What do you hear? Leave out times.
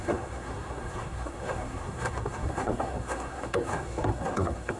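Phillips screwdriver backing screws out of a plastic dome-light housing in a car headliner: scattered small clicks and scrapes.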